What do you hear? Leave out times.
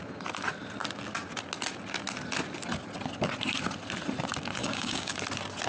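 Chocolate packaging of a Cadbury Dairy Milk Silk Heart Blush bar crinkling as hands open its gift box and handle the bar's wrapper: irregular crackles and sharp clicks that come in louder spells.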